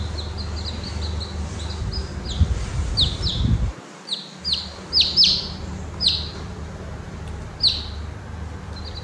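Newborn chicks peeping: a string of short, high peeps, each sliding downward, loudest in the middle, with quicker, softer chirps near the start and again near the end.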